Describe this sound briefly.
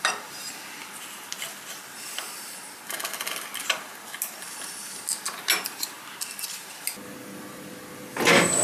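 Milling machine end-milling a slot in a Delrin plastic part with a steady hum.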